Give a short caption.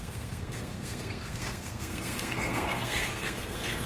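A hand rubbing over the damp, rough surface of a freshly unmolded concrete atlas stone, a scraping hiss that comes and goes with the strokes, smoothing the still-moist concrete.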